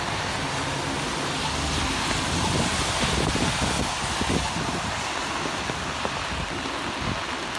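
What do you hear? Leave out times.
Steady heavy rain with the hiss of traffic on a wet road.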